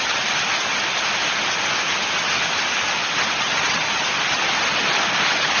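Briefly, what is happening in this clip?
Heavy rain pouring onto a flooded street: a steady hiss that slowly grows louder.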